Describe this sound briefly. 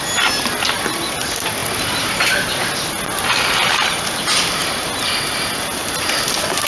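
Plastic cord being threaded and pulled tight around bamboo sticks and a metal ring: scattered rustling scrapes and small clicks of the sticks.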